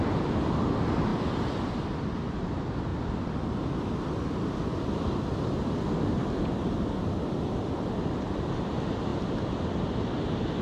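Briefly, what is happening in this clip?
Ocean surf breaking and washing up a sandy beach, a steady rush of noise, with wind on the microphone.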